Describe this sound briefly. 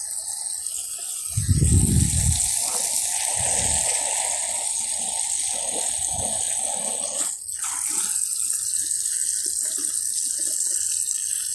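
Water streaming and splashing onto plants being watered: a steady hiss that changes in tone several times as the flow shifts.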